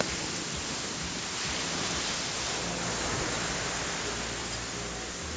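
Ocean surf washing up on a sandy beach: a steady rushing noise, louder at the very start and then settling.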